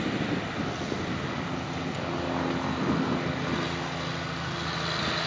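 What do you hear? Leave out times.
J.I. Case 2594 tractor's 8.3-litre turbocharged diesel engine running steadily under load while pulling a corn planter, growing louder as the tractor approaches.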